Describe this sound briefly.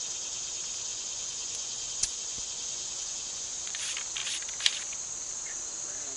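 A steady, high-pitched chorus of insects, with a few sharp clicks and taps from handling a flintlock muzzleloader as a patched ball is seated at the muzzle.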